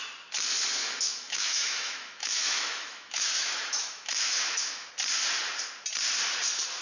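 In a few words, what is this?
airsoft gun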